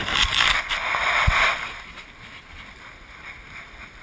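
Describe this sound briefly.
Knocks and a rustling hiss from a GoPro strapped to a moving dog, its body and fur rubbing against the camera.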